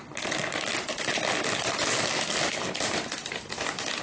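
A foil-lined plastic snack bag of sweet-potato chips being torn open and handled, a busy run of crinkling and crackling that starts about a third of a second in.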